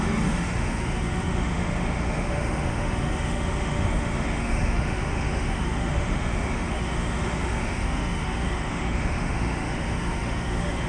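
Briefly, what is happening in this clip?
Heavy diesel engine running steadily at low speed, a constant drone with a steady low hum, swelling briefly a few times.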